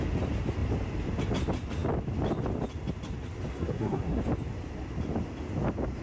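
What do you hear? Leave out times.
Passenger train carriage rolling along the track, heard at an open window beside the coach: a steady running rumble with repeated irregular clacks of the wheels over the track.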